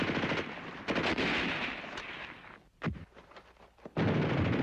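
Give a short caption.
Sustained machine-gun and rifle fire in long rapid bursts, broken by short lulls.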